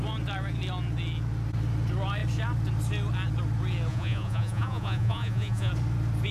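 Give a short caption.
A car engine idling with a steady, unchanging low hum, under the chatter of people talking around it.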